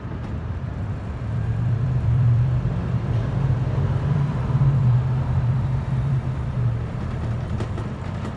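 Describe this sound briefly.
Street traffic.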